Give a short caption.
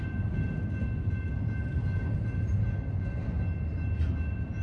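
BNSF intermodal freight train rolling past: a steady heavy rumble of the cars, with scattered sharp clicks from the wheels and a steady high whine held throughout.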